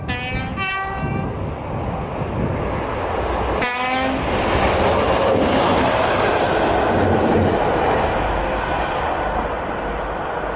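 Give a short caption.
Class 37 diesel locomotive sounding three short horn blasts in quick succession.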